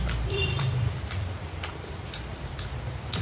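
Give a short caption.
Eating by hand: fingers mixing and mashing rice and dal on a metal plate, with irregular sharp clicks and smacks over a low steady hum.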